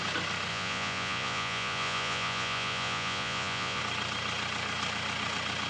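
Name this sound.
car engine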